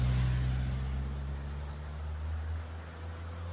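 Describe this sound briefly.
Motorcycle passing close by.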